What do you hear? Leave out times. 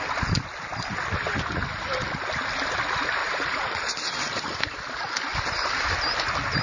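Steady rush of a shallow stream running over flat rock, with a few sharp knocks.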